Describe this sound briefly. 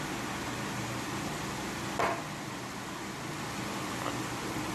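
Steady low mechanical hum, like a room fan running.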